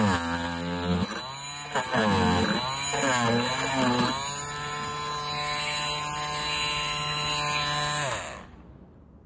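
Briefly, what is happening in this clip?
Parkside cordless oscillating multi-tool with a scraper blade, running as it scrapes paint off a painted wooden board.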